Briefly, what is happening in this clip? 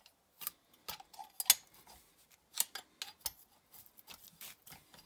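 Irregular metal clicks, taps and knocks from a screwdriver and the parts of a Quadrajet four-barrel carburetor as the throttle-body base is wedged loose and separated from the main body.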